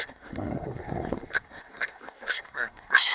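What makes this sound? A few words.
pig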